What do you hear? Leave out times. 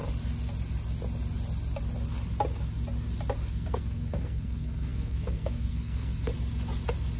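Scrambled eggs and chopped steak sizzling in a square nonstick pan while a plastic spatula stirs and scrapes through them, with many small scraping clicks. Under it runs a steady low hum.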